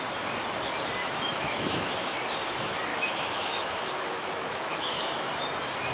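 Outdoor ambience: a steady hiss of background noise with a few faint bird chirps.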